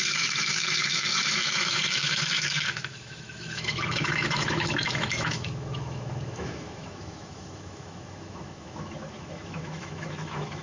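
Backed-up sewage water in a kitchen sink draining through a whirlpool at the plug hole, the vortex sucking air in a loud hissing slurp for about three seconds. A second, gurgling burst follows about three and a half seconds in, then quieter gurgling over a low steady hum. The water had come back up the sink through a blocked building drain and is now running away again.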